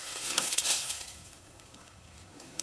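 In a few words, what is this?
dry leaves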